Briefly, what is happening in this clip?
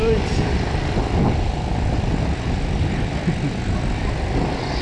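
Wind buffeting the microphone of a handlebar camera on a moving bicycle.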